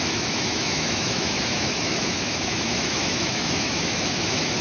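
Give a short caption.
Waterfall cascading down steps of rock: a loud, steady rush of white water that stays even throughout.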